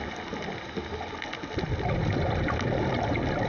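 Underwater sound picked up by the camera: a muffled low water rush that grows louder about one and a half seconds in, with a few faint scattered clicks.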